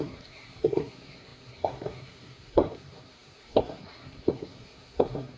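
Footsteps of two people walking slowly on a wooden floor, a knock about once a second with some steps falling close together in pairs.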